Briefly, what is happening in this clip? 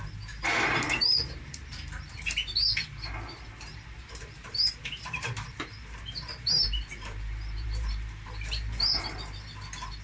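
Domestic canary nestlings begging with high, short cheeps while the yellow male canary feeds them in the nest.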